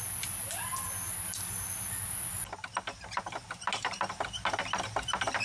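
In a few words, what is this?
wooden hammers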